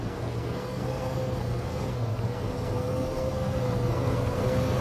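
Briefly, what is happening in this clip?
Heavy diesel vehicle's engine running hard under load.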